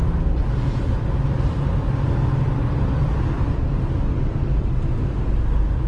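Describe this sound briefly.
Semi truck's diesel engine running steadily at low speed, heard from inside the cab as the truck creeps and turns.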